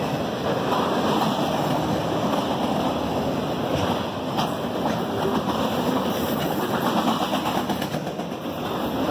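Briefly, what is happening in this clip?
Autorack freight cars of a long train rolling past at speed: steady, loud wheel-on-rail rumble and car noise.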